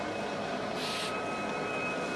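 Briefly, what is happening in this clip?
1:29-scale model diesel locomotive leading a freight train.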